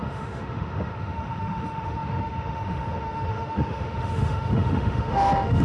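Union Pacific diesel locomotives hauling a double-stack freight train approach with a steady hum that grows louder, and wind buffets the microphone. Near the end the locomotive horn sounds a short blast.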